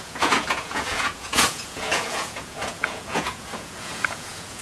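EPO foam model-aircraft parts being handled: quiet, irregular light knocks, rubs and rustles, with a sharper click about a second in.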